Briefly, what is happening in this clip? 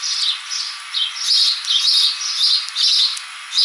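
Small songbirds chirping: short, high chirps in quick runs of several at a time, with brief pauses between runs.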